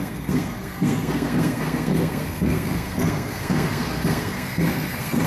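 Drums keeping marching time for a procession on foot, a steady beat about twice a second.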